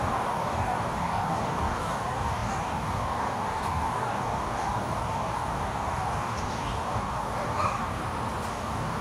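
Rural outdoor ambience: a steady background hiss with scattered faint, high bird chirps.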